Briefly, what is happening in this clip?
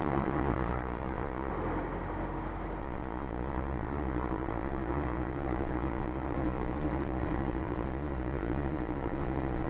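Engine and propeller of a Van's RV-4 light aircraft running steadily while the plane taxis on the ground.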